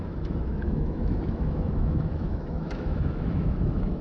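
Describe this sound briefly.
Wind buffeting the microphone over open water, with a faint steady motor hum underneath.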